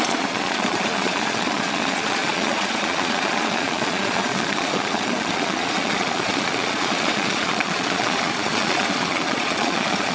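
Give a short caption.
Small waterfall and stream rushing steadily over rocks, an even, unbroken wash of water noise.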